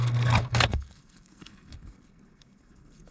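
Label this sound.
sewing machine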